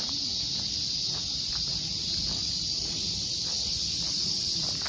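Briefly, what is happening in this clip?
A steady, high-pitched chorus of insects in the forest trees.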